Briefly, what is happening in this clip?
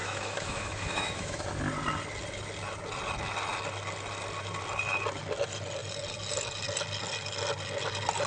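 Aluminium meat grinder running with a steady hum as it grinds Oreo cookies into crumbs, with scattered short clicks and crunches from the cookies and the metal.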